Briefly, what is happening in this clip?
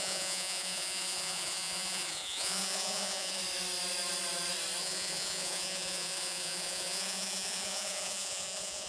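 Small quadcopter drone's electric motors and propellers whining steadily as it hovers close by, the pitch wavering as the motors adjust.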